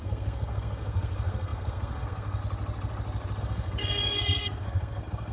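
Motorcycle engine running steadily as the bike is ridden along the road, heard from on board. A horn sounds once, briefly, about three and a half seconds in.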